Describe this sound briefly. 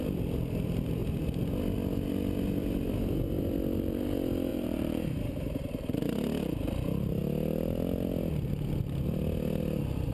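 Yamaha dirt bike engine revving up and down as it is ridden through soft sand.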